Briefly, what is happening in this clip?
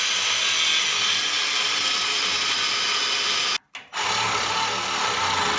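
An angle grinder with a cutoff wheel cutting into the steel upper suspension hat of a Mustang II front suspension.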